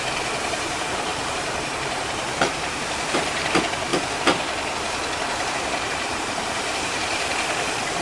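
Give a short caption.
Diesel locomotive engine running steadily while it slowly shunts.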